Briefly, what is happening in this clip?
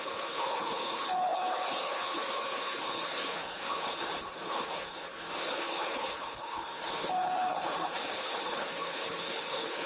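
Steady whirring of a Keihan 3000 series train's air-conditioning and equipment blowers, heard inside the car while it stands at a station.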